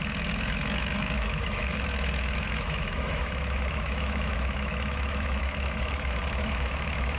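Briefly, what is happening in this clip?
Harley-Davidson Road Glide's V-twin engine running as the motorcycle rides along, with road noise.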